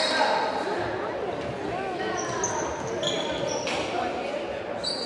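Basketball game sounds in an echoing gym: a ball bouncing on the hardwood floor, voices of players and spectators in the hall, and a few short high sneaker squeaks.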